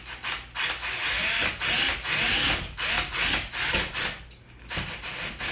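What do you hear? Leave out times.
DeWalt 12V cordless drill/driver driving a stud screw through a steel TV wall-mount plate into a wooden wall stud.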